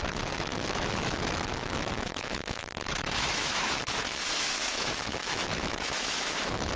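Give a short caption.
Car road and wind noise picked up by a dashboard camera's microphone.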